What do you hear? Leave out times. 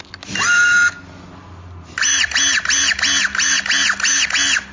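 Kingson cordless electric pruning shears.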